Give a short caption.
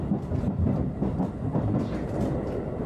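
JR Hokuriku Line Shin-Kaisoku electric train running, heard from inside the carriage: a steady rumble of wheels on rail.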